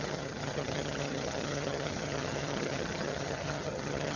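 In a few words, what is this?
engine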